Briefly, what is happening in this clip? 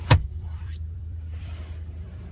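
A steady low rumble in a car cabin.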